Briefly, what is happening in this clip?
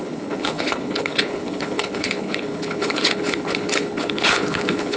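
Syrian hamster gnawing and scraping its teeth on the hard crust of a large round loaf, unable to bite through: a string of small, irregular crunches, scratches and crinkles. A faint steady hum lies underneath.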